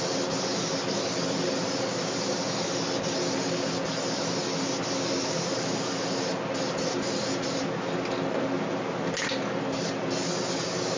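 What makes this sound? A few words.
spray paint can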